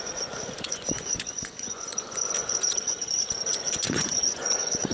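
Steady, high-pitched chirring of insects in the grass, over scattered clicks and rustles of hands unhooking a small fish from a feeder rig, with a louder rustle about four seconds in.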